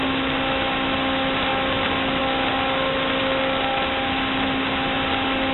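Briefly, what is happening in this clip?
Steady electrical hum over a hiss, one unchanging buzz with evenly spaced overtones and no rise or fall in pitch or level: noise on the audio channel of an analog FPV video receiver's recording rather than the drone's motors.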